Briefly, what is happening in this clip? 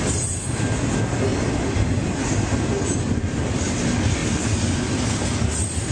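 Double-stack intermodal freight cars rolling past close by: a steady, loud rumble and clatter of steel wheels on the rails.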